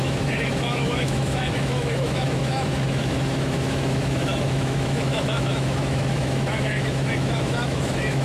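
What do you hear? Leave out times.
Steady drone of a small plane's engine and propeller, heard from inside the cabin in flight.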